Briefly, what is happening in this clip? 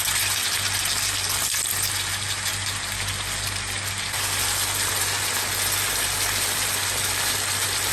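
Chicken pieces sizzling and simmering in soy sauce in a non-stick frying pan, a steady crackling hiss, with a few light taps of a spatula on the pan.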